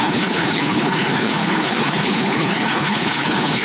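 Steady cabin noise inside a jet airliner in flight, with the engines and rushing air heard through the fuselage as an even, low rumble.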